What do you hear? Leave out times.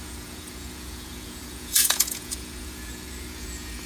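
Handling noise from a small plastic aquarium sponge filter.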